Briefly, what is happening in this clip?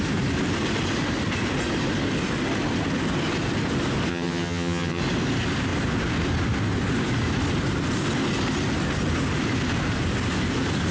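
Double-stack intermodal freight cars rolling past, their steel wheels making a steady, loud noise on the rails with a faint clatter over the joints.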